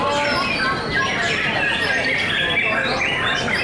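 Caged white-rumped shamas (murai batu) singing, a dense tangle of overlapping whistles, trills and chirps.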